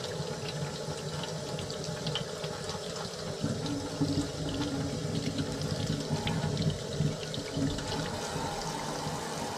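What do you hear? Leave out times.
Kitchen faucet running steadily into a stainless steel sink, the stream splashing over a plastic RC roll cage held under it to cool the part after heat-bending.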